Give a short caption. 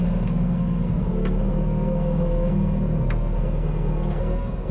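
Manitou 733-115 telehandler's diesel engine running, heard from inside its cab while it drives with a loaded bag on the forks.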